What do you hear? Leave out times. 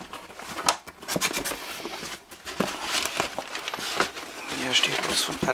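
Small cardboard parcel being cut open with a box cutter and pulled open by hand: irregular scraping, tearing and crinkling of cardboard and packing tape, with sharp clicks as the box is handled.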